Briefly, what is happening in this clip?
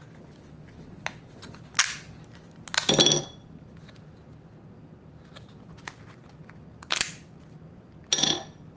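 Thin plastic candy-kit mold being flexed and pressed, crackling and clicking as the set chocolate discs pop free, with two louder sharp clacks with a short ring, typical of the discs dropping onto a ceramic plate.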